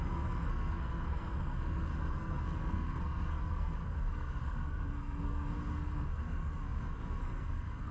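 BMW R1150GS Adventure's boxer-twin engine running steadily while the motorcycle rides along, mixed with constant wind rush on the bike-mounted microphone.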